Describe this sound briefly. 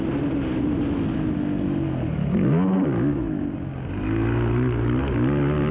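Yamaha YFZ450R quad's single-cylinder four-stroke engine running hard under racing throttle, its revs rising and falling.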